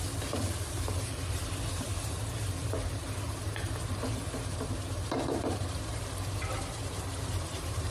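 Mutton, tomato and masala sizzling in a pot as a wooden spatula stirs through it, with light scraping clicks. There is a quick run of three or four loud knocks a little past halfway through.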